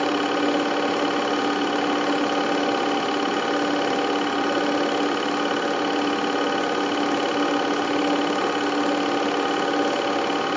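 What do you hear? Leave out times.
Film projector running: a steady mechanical whir with a constant hum that does not change across the scene cuts.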